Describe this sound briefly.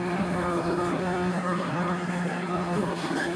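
Diesel engine of a long-reach tracked demolition excavator running steadily, with a faint high beep repeating at even intervals and a few scattered clanks.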